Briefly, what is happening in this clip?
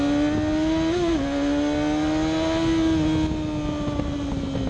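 Kawasaki ZX-6R inline-four engine accelerating hard.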